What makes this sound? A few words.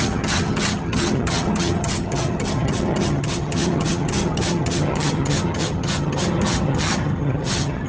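spray bottle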